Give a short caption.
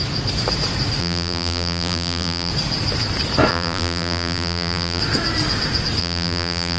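Insects chirring in a steady, high-pitched drone, with a few sharp clicks.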